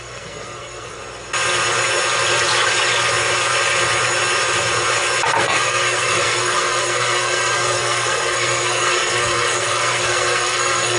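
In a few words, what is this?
stand mixer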